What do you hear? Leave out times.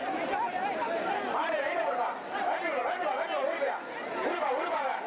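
A large crowd of spectators talking and shouting all at once, many voices overlapping into a steady loud din.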